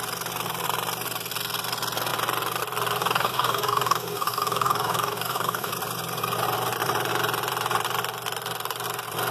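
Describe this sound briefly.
Scroll saw running with a number 3 blade, cutting the outline of a layered wood blank: a steady motor hum under a rasping cutting noise that rises and falls.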